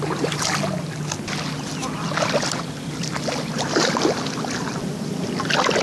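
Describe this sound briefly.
Low steady drone of a boat engine.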